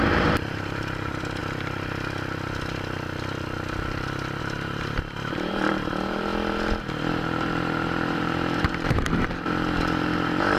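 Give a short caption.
Honda Dream 100cc motorcycle's single-cylinder four-stroke engine running under way.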